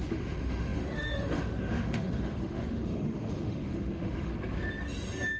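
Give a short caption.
Norfolk Southern freight train rolling past with a heavy, steady rumble from its cars.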